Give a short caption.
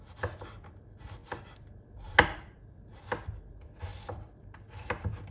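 Kitchen knife slicing a white onion on a bamboo cutting board.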